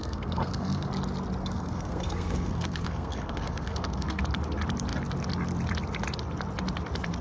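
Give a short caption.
A swan giving low, soft calls in runs, with scattered small clicks.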